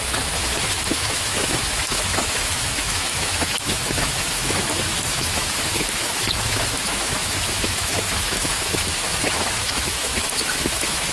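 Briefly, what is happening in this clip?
Steady rain falling, an even hiss with single drops standing out as sharp ticks.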